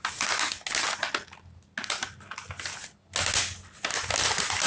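Paper takeaway bag crinkling and rustling in spells as it is handled and turned over in the hands, loudest in the second half.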